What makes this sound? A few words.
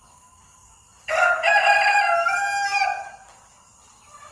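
rooster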